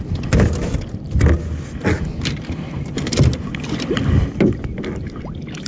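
A striped bass being handled on a boat and released over the side, heard as a series of sharp thumps and splashes about a second apart, five in all, with a smaller one near the end.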